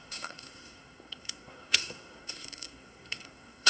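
9mm cartridges being pressed one at a time into an MP5 magazine: a sharp metallic click about every two seconds as each round snaps in under the feed lips, with lighter ticks of brass and handling between.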